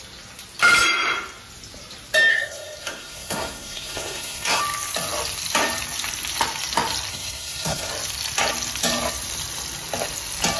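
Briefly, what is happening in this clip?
Chopped onions sizzling as they fry in hot oil in a frying pan.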